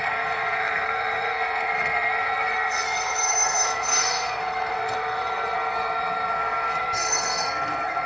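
HO-scale model freight train rolling, with a steady hum and, from its Soundtraxx sound car, two brief high-pitched flange squeals, about three seconds in and again about seven seconds in.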